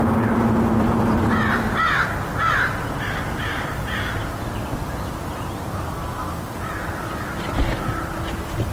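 A crow cawing about six times in quick succession, the caws growing fainter, with a few weaker calls later on. Before the caws, a steady noise with a low hum fades out.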